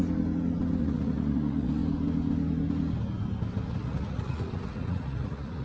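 Motorcycle engine running at a steady note while riding, then the throttle closes about three seconds in. The steady tone gives way to a lower, uneven rumble as the bike slows behind traffic.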